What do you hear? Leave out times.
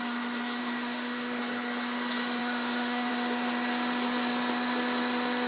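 Hyundai countertop blender running steadily, blending orange segments with water into juice: an even motor whine with a hiss of liquid churning in the jar.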